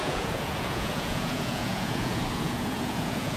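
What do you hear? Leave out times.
Waterfall on the Gooseberry River pouring close by: a steady, dense rush of falling water.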